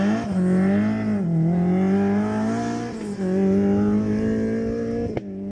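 Rally car engine accelerating away hard through the gears. The pitch climbs and then drops at each of three upshifts, and the note grows fainter as the car pulls away. A sharp click comes near the end.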